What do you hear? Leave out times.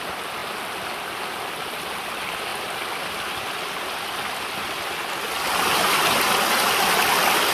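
Small rocky hill stream rushing and splashing over stones and small cascades.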